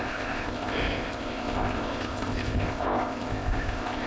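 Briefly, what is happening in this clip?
Mountain bike descending a rocky granite trail: tyre rumble and the rattle of the bike over rock, with sharp knocks from bumps and a steady hum underneath. Wind buffets the camera microphone.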